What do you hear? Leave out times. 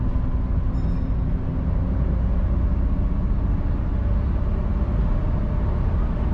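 Volvo B7TL double-decker bus under way, heard from the upper deck: its Volvo D7C six-cylinder diesel runs loudly with the whine known to enthusiasts as a 'hoover'. The steady whine shifts in pitch several times as the bus changes speed and gear.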